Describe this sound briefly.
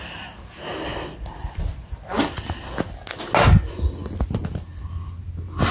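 Paper confetti and sequins rustling and crinkling on carpet in irregular bursts as the pile is disturbed.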